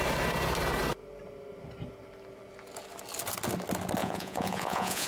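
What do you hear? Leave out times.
A car tyre crushing a watermelon.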